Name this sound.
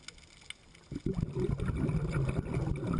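scuba bubbles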